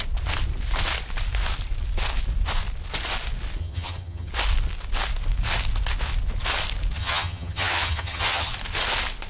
FX Footsteps Leaves 01
walk, footstep, foot, footsteps, step, feet, foley, shoe, walking, steps